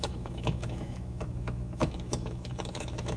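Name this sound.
screwdriver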